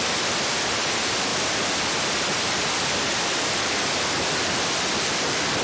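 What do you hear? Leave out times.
Loud, steady rushing hiss of wind and road noise at highway speed, recorded on a phone. No engine note or other distinct sound stands out of it.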